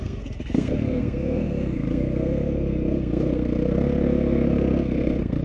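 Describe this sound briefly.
Dirt bike engine idling steadily close by.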